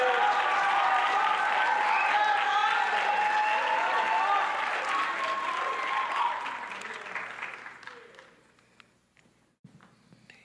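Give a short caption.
Audience applauding, with voices calling out over the clapping.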